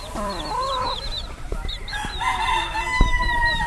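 Chicks peep over and over throughout. About half a second in a hen gives a short call. From about two seconds in a rooster crows, ending in one long held note, and a few sharp knocks fall in the middle, the loudest a little after three seconds.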